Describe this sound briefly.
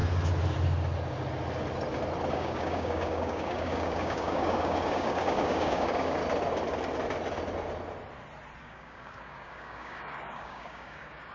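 Diesel commuter trains passing close by.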